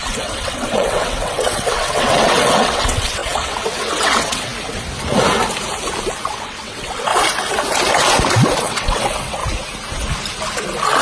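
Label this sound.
water splashing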